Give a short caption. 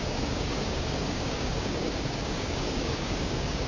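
Small stream cascading over mossy boulders into a pool: a steady, even rush of falling water.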